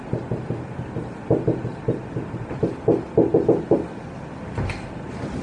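Whiteboard marker writing on a whiteboard: a quick run of short taps and strokes, densest in the middle, with one sharper click about four and a half seconds in.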